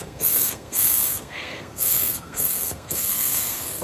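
A woman voicing the hissing "sss" sound of the letter S, six short hisses with brief pauses between them, the last one held longer.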